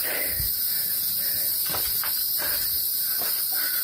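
A hiker's slow footsteps on a rocky trail, a few faint scuffs, over a steady high-pitched insect drone.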